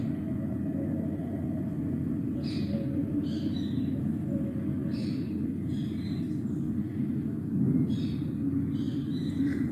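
Steady low background hum with a faint steady tone, and a scattering of faint, brief higher-pitched sounds.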